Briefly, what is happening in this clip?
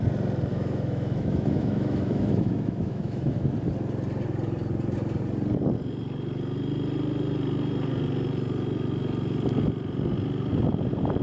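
Honda Big Red three-wheeler's single-cylinder four-stroke engine running under load while towing a hay rake. It sounds rough.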